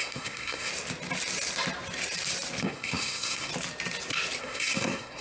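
Hands squeezing and kneading crunchy floam slime packed with polystyrene foam beads: a run of irregular crackling clicks, with one sharper pop about three-quarters of the way through.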